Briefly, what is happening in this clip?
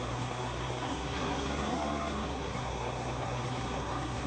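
Airboat's engine and air propeller running at speed.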